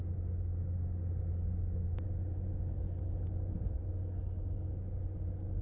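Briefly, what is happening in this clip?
Car engine and tyre noise heard inside the cabin while driving at a steady speed: an even, steady low rumble.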